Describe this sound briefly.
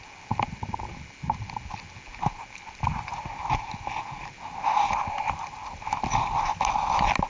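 Underwater diving sounds.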